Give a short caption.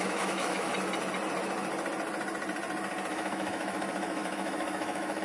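Metal lathe running steadily, chuck spinning, while an M8×1.25 thread is cut along a steel stud.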